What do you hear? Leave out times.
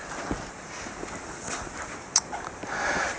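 A pause in speech: quiet hall room tone with faint footsteps and a few soft rustles and clicks.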